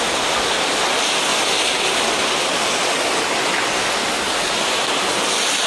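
Choppy sea water sloshing and breaking, with wind buffeting the microphone; the wash swells twice, about a second in and again near the end.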